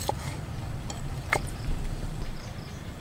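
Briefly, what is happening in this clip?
A cleaver chopping cooked meat on a thick wooden chopping board.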